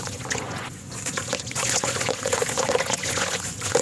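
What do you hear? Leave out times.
Hands squeezing and crumbling a wet lump of sandy soil into a basin of muddy water: gritty crackling, sloshing and splashing as clumps break off and drop into the water. The sound is continuous and uneven.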